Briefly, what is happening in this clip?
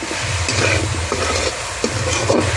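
Chicken pieces sizzling as they fry in a metal kadai, with a metal spatula scraping and stirring them in quick repeated strokes that come in spells.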